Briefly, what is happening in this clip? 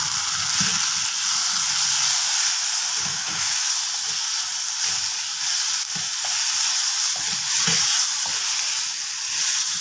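Chopped ridge gourd, onion and tomato sizzling as they fry in oil in a steel kadai, stirred with a spatula.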